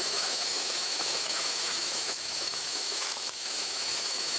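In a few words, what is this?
steam locomotive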